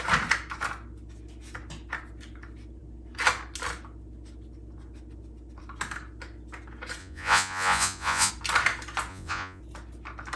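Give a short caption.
Puppy working a plastic Dog Brick puzzle feeder: irregular clicks and clacks of its plastic sliders and lids being nosed and knocked about, with kibble being crunched.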